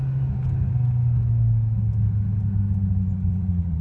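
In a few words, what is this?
car engine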